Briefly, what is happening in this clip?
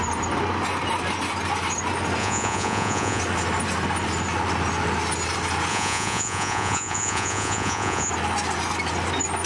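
Komatsu D31P crawler bulldozer's diesel engine running steadily as it pushes rocky soil, with the clatter of its steel tracks.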